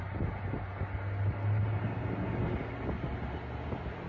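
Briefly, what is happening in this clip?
Wind rumbling and buffeting the microphone.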